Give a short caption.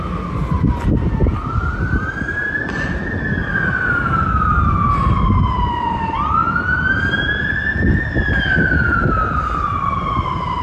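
London Fire Brigade fire engine sirens on the wail setting.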